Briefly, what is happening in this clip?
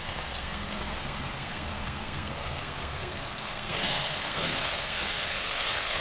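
Grated coconut sautéing in hot coconut oil in a pan with shallots, green chillies and tomato, stirred with a spoon.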